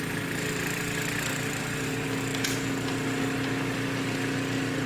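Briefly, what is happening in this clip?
Tecumseh 4 hp HSSK40 Snow King single-cylinder four-stroke engine on a Troy-Bilt snowblower running steadily under load while the auger and impeller throw snow, on a freshly rebuilt carburetor. It grows slowly louder as the machine comes closer.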